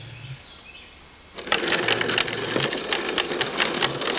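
Plastic toy wheelbarrow rolling over a concrete sidewalk, its wheel clattering and rattling. It is quieter at first, then a dense, steady rattle starts about one and a half seconds in.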